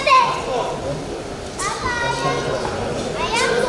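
Spectators and corner coaches shouting at a boxing bout: several short, high-pitched yells, the loudest just at the start, another around the middle and one near the end.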